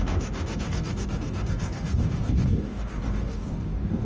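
Peeled raw cassava being grated on a stainless steel box grater: rapid, regular rasping strokes that grow fainter about three seconds in. A dull bump comes a little past halfway.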